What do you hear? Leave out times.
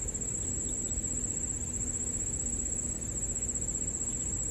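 Insect trilling on one high, unbroken note over a steady low rumble.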